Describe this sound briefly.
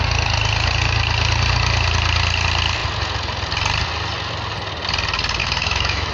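Farm tractor engine running steadily as it pulls a cultivator through the soil.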